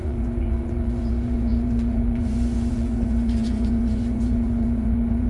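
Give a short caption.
City bus at a standstill, heard from inside the cab: a steady low rumble with a constant hum from the vehicle's running machinery.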